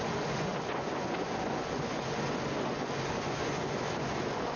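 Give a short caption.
Ferrari F355's V8 engine easing off.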